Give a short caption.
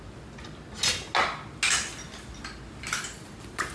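Lipstick tubes being handled.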